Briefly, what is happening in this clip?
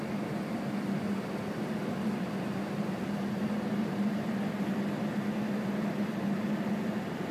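Steady running noise inside the passenger cabin of an E4 series double-decker Shinkansen travelling at speed: a constant rushing rumble with a steady low hum.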